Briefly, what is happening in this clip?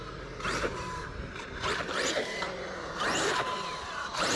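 Arrma Outcast 8S brushless RC truck driven in repeated bursts of throttle. The motor and drivetrain whine rises and falls with each burst, along with tyre noise on concrete.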